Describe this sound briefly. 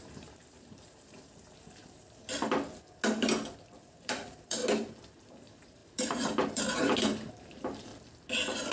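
A few scattered clinks.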